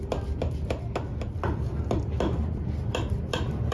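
Kitchen knife cutting a baked potato casserole into portions in a glass baking dish: a string of irregular sharp clicks as the blade meets the glass. The loudest come about halfway through and near the end.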